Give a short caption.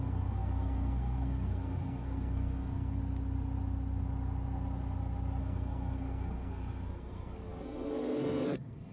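Car engine idling steadily, heard from inside the car.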